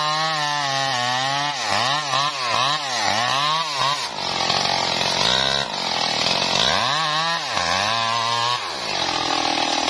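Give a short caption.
Stihl MS 382 two-stroke chainsaw bucking a felled trunk. Its engine note sags each time the chain bites into the wood and climbs back to high revs, over and over.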